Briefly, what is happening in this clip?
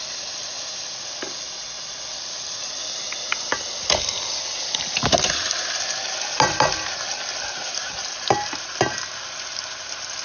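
Onions and spice-marinated chicken pieces frying in oil in a stainless steel pan.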